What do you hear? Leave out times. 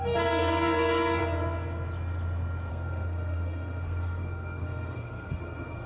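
KiwiRail DC-class diesel-electric locomotive approaching.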